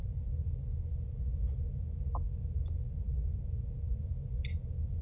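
Steady low rumble of background room noise with a faint hum and a few faint, short clicks.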